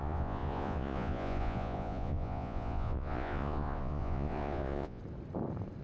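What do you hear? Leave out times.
Wind rushing over an action camera's microphone while riding a road bike, with a car going past.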